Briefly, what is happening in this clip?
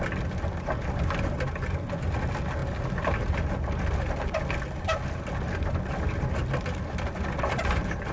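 Bicycle running: a fast, even mechanical ticking from its drivetrain over a steady low rumble.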